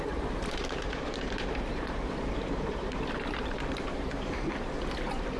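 Water trickling and splashing into a plastic bag held in a reef aquarium's return-pump outflow, with scattered small ticks and splashes over the steady run of the water.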